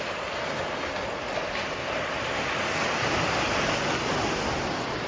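Ocean surf washing and breaking, a steady rushing noise that swells a little around the middle.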